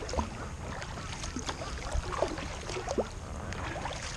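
Kayak paddle strokes in calm water: small splashes and drips from the paddle blades as they dip and lift, coming irregularly several times.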